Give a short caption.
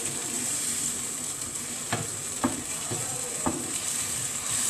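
Onion-and-spice masala sizzling as it fries in a nonstick frying pan, stirred with a wooden spatula: a steady hiss, with a few sharp knocks of the spatula against the pan.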